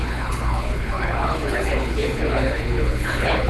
中山區康樂里, Taipei City - Inside the coffee shop
In the coffee shop
Please turn up the volume a little
Binaural recordings, Sony PCM D100 + Soundman OKM II